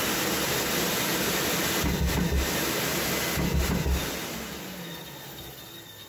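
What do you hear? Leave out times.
Pégas fine-cut band saw running with a steady hum and hiss.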